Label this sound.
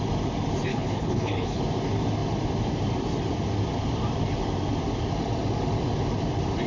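car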